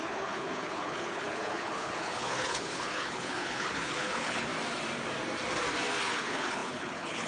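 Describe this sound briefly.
A pack of late model stock cars racing, their V8 engines running loud throughout. Engine pitch rises and falls again and again as the cars pass close by and brake and accelerate through the turns.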